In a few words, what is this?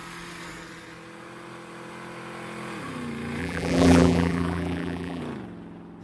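motorcycle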